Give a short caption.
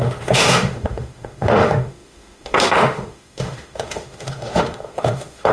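Small swivel casters being pushed by hand into the sockets of a plastic folding dolly platform on a wooden workbench: irregular clicks, knocks and clatter of hard plastic and metal, in scattered bursts with short pauses between them. The casters press in without tools.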